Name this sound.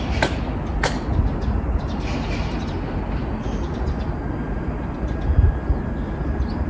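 hand clap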